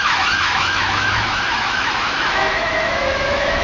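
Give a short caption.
Emergency-vehicle sirens on a fast yelp.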